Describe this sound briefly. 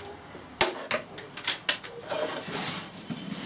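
Hand work on a pine shoe rack: a ratchet wrench clicking as it turns.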